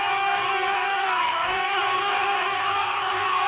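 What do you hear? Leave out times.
Quadcopter drone's propellers and motors whining steadily.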